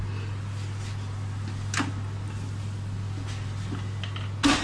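A low steady hum, with a faint click about two seconds in, then three sharp knocks in quick succession near the end as hard kitchen items are handled and knocked together.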